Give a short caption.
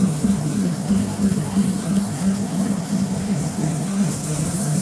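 Laser cutting and engraving machine running as it cuts.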